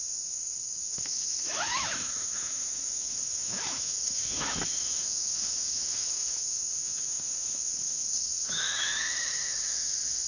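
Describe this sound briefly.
Steady, high-pitched chorus of night insects, crickets.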